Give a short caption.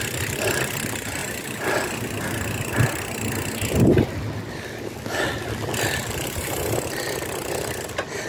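Pinarello Dogma road bike rolling along a wet road: a steady hiss of tyre and wind noise.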